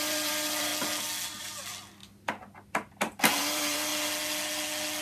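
Cordless electric screwdriver backing out screws. Its motor runs twice with a steady whine, about two seconds each time; the first run fades out, and a few sharp clicks fall between the two runs.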